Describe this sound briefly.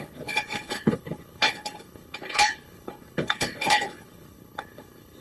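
Steel ratchet-type jack stand being adjusted by hand.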